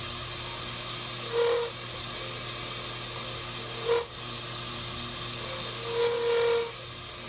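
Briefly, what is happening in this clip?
Lathe motor running steadily while a tool cuts into a deer antler pen blank in several short, louder passes.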